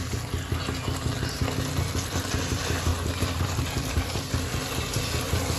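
Watery onion-tomato masala gravy with peas bubbling in a kadhai on the stove: a steady run of many small pops over a low hum.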